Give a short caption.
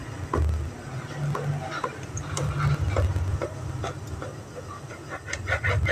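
Small kitchen knife cutting the crusts off sandwich bread on a plastic chopping board: scattered soft crunches and clicks.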